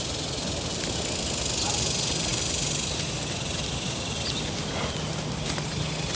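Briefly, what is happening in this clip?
Horse trotting in a sand arena.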